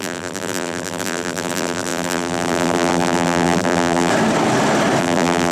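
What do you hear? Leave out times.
Werkspoor TMAB 278 eight-cylinder diesel engine running.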